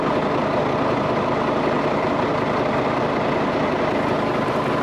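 Scania Next Generation truck's diesel engine idling steadily, heard from inside the cab.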